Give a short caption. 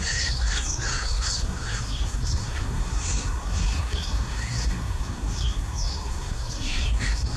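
Many birds chirping and calling from the trees, with short high notes scattered throughout, over a steady low rumble.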